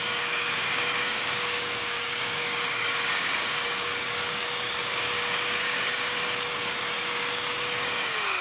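Corded electric drill spinning a purple foam pad loaded with rubbing compound against a car door's clear coat, the compounding step that buffs out sanding haze. It runs at a steady speed with a steady whine. Near the end it is let off and the whine falls as the motor winds down.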